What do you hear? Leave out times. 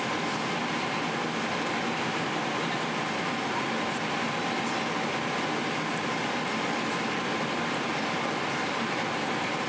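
Steady in-flight cabin noise of a Boeing 777-300ER: the even rush of airflow and jet engines heard from a passenger seat, with a faint steady hum.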